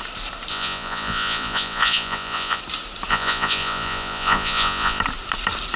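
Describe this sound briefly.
A wheelchair rolling along a concrete station platform with footsteps alongside: irregular clicks, taps and rattles, a few of them sharp and loud.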